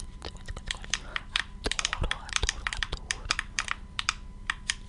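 Long fingernails tapping and clicking rapidly and irregularly on a small black handheld object, several taps a second, over a faint steady hum.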